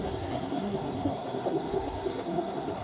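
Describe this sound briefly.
Steady underwater ambient noise, a low hum and hiss.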